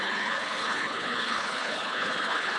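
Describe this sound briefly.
Giant trimming circular saw with electric motors, running under load as its blades cut the outer slabs off an oversized log. It makes a loud, steady cutting noise over a humming drone that wavers in pitch as the blades bite into the wood.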